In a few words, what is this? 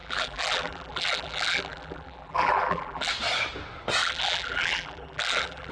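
timer, breathing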